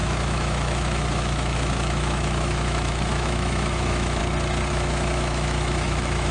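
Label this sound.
sawmill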